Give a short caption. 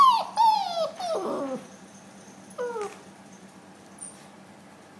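Alaskan malamute puppy whimpering.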